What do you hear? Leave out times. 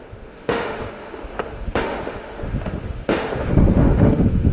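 Aerial fireworks bursting.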